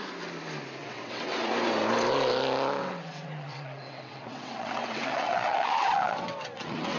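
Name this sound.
rally car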